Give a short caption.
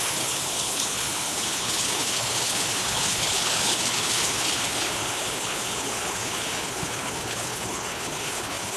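Heavy rain pouring steadily onto pavement and parked cars, a dense even hiss.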